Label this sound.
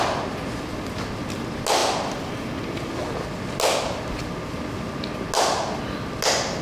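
percussion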